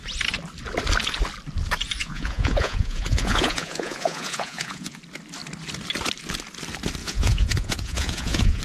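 A hooked brook trout splashing and thrashing at the lake surface as it is played in, then scooped into a landing net, in a run of irregular watery splashes.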